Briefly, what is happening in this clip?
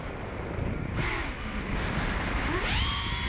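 Racing FPV mini quad's brushless motors and propellers whining, the pitch swooping up and down again and again as the throttle is punched and cut through flips and dives, over a rushing wind noise on the onboard microphone.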